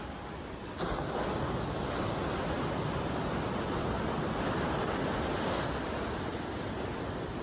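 Ocean surf breaking and washing up a beach: a steady rushing wash, with a wave crashing about half a second in and a surge that swells through the middle and eases toward the end.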